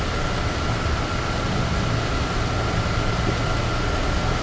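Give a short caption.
Mercedes-Benz Citaro C2 LE city bus running steadily: an even low rumble with a thin, steady high tone over it.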